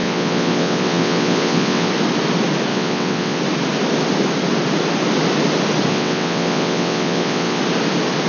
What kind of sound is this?
Sound effects > Natural elements and explosions
gusts on coniferous tree 2
britany, pine, coniferous, gusts